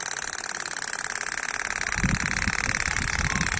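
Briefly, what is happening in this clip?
Small DC motor of a homemade mini water pump running steadily with a high-pitched whine.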